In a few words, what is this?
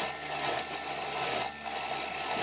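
food processor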